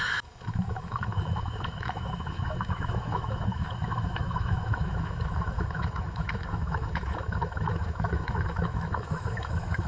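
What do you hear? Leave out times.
Scuba diver breathing through a regulator, heard through an underwater camera housing.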